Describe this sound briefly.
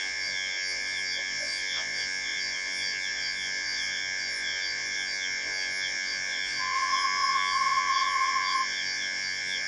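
Night chorus of frogs and insects at a waterhole.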